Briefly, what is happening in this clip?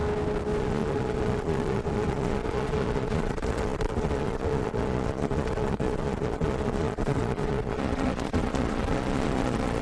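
Motorcycle cruising at motorway speed: a steady engine hum under heavy wind and road rush.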